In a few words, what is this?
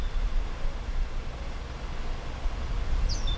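outdoor ambience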